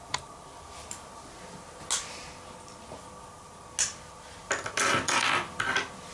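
Hard plastic K'nex pieces clicking: three separate sharp clicks, then a quick flurry of clicks and rattling about four and a half seconds in.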